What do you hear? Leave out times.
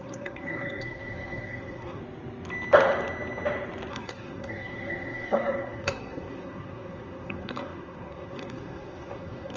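Stirring a pot of sauce on the stove: a spoon clinking and knocking in the pot.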